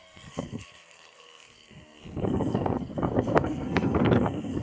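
Radio-controlled model airplane's engine droning steadily in the air. From about two seconds in, loud gusty wind buffeting on the microphone covers it.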